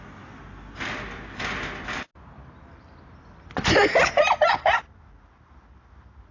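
A loud burst of banging and rattling, about a second long, starting about four seconds in: a fist striking a metal warning sign on a wire-mesh fence. Before it come a faint steady rushing noise and two short noisy rushes, then a sudden cut.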